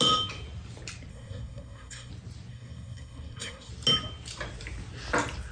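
Spoon and chopsticks clinking against ceramic bowls while eating. A sharp ringing clink comes just after the start, another about four seconds in and a third a second later, with light taps in between.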